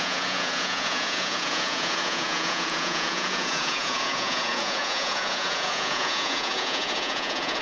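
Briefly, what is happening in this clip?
Turbocharged super stock pulling tractor engine running flat out under load as the tractor pulls the sled, a loud, steady, hissing high-pitched din.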